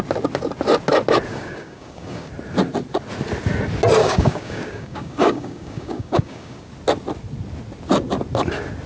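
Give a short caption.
Palette knife dabbing and scraping oil paint onto a primed linen canvas.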